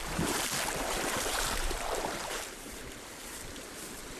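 Shallow, rocky trout stream rushing, with wind rumbling on the microphone; the sound eases off about three seconds in.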